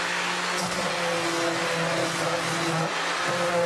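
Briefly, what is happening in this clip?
An electric router in a router table running with a steady whine.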